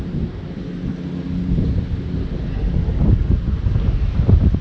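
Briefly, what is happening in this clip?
Wind buffeting the microphone.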